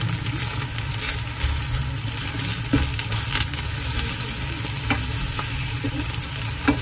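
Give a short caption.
Batter-coated napa cabbage leaves frying in oil in a shallow pan, a steady crackling sizzle, with occasional light clicks as metal tongs lift and turn the pieces.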